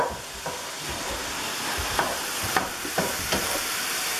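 Chicken pieces sizzling in a frying pan, with a spatula stirring and knocking against the pan several times.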